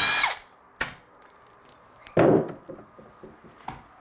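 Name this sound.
power drill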